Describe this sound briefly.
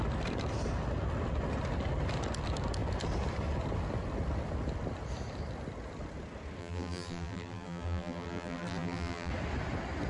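Riding noise from a moving bicycle: wind rumbling on the microphone, mixed with the sound of cars passing on the street.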